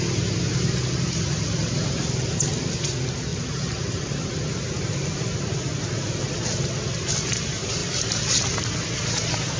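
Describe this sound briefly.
Steady low drone of a motor running.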